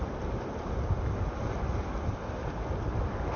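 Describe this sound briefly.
Sea waves breaking against rocks and washing over a rocky shore, a steady surf wash with no single break standing out.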